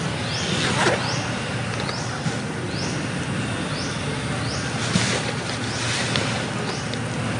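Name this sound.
outdoor ambience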